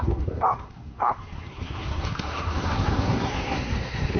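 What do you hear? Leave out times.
Steady rushing noise of wind and shallow water on a wet tidal sand flat.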